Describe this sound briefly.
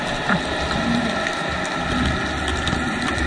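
Underwater ambience heard through an action camera's waterproof housing: a muffled, steady rush with a low rumble, faint steady hum and scattered faint clicks.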